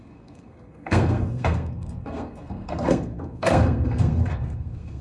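A steel cabinet drawer clanking and scraping against its ball-bearing slides as it is set onto the track tabs. The metal knocks start about a second in and come irregularly, the loudest a little before four seconds in.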